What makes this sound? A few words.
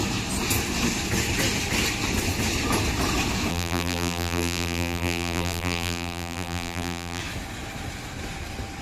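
train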